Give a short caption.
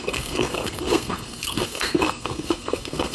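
Bites and chewing through the crispy fried breading of a KFC hot wing: a quick, irregular run of crunches.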